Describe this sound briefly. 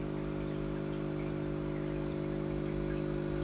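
Aquarium filter running: a steady motor hum with water trickling and splashing back into the tank.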